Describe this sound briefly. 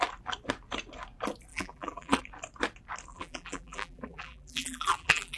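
Close-miked crunching and chewing of whole raw dotted gizzard shad (jeoneo) sashimi eaten bones and all: crisp, crackly bites come in bursts, with quieter chewing between them.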